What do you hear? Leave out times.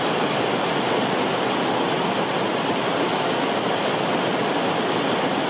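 Steady rush of flowing river water.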